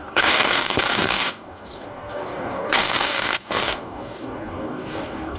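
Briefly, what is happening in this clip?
MIG welder tacking a new steel section.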